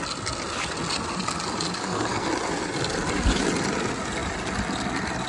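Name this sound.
model steam locomotive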